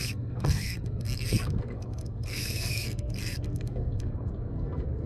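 Spinning reel being cranked, its gears and line rolller giving short rasping, scraping whirrs in uneven bursts, over a steady low hum.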